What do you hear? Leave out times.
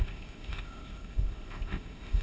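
Shallow water splashing and sloshing around a hooked bull shark.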